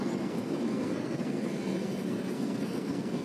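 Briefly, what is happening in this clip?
Steady running of engines in slow, crawling traffic: motorcycles and a large tour bus close by, heard from a motorcycle, with no sudden events.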